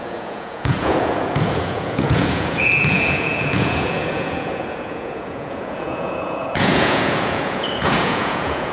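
A volleyball thudding several times in a large gym, each thud echoing, with the two loudest about seven and eight seconds in. A short whistle blast sounds about three seconds in.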